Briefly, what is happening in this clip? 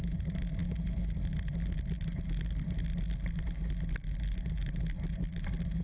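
Steady low rumble of wind buffeting and tyre vibration on a mountain bike-mounted action camera's microphone while riding down a gravel forest track.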